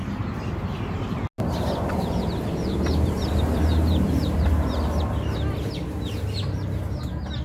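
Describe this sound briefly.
A flock of Muscovy ducklings peeping.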